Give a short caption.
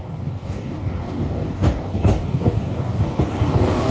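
JR Kyushu 815 series electric train pulling out and accelerating away.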